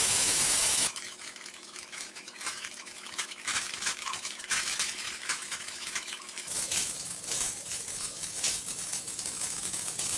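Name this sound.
frying pan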